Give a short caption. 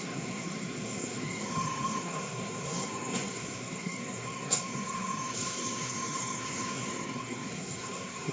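Automatic car wash running: a steady rush of water spray and machinery with a constant high whine, broken by a couple of short knocks.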